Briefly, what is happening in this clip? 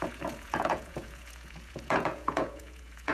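Beaten eggs frying in an oiled pan with a steady low sizzle, broken by clusters of short scrapes and taps of a utensil against the pan.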